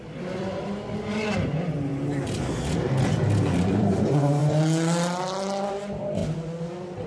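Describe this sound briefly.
Rally car engine revving hard, its pitch rising again and again through the gears.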